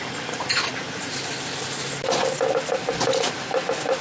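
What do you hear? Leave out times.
Sandpaper rubbed by hand over a filler-coated car door panel, in quick runs of back-and-forth strokes.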